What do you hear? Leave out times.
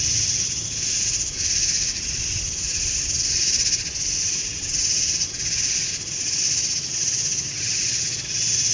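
Evening chorus of insects.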